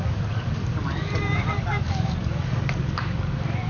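Outdoor background: a steady low rumble with faint distant voices, one brief pitched voice about a second in, and two sharp clicks a little after three seconds.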